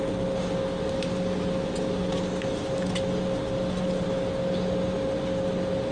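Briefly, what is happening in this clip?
Cabin noise of an Embraer E190 taxiing, its two CF34 turbofans at idle: a steady whine over a low hum that throbs in a slow, even rhythm. Light clicks and rattles come through now and then.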